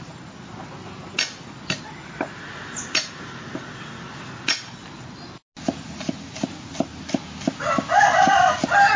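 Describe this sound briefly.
Cleaver chopping garlic on a round wooden chopping board: a few single knocks.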